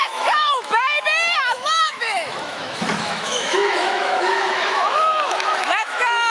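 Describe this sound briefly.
Basketball game on a hardwood court.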